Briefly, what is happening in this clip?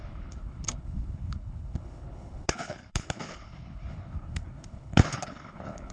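Shotgun shots from several guns: sharp reports at irregular intervals.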